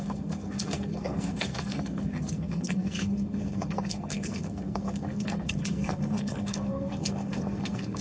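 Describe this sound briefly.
Two people chewing and biting into cheeseburgers and French fries close to the microphone: a continuous run of small mouth clicks, over a steady low hum.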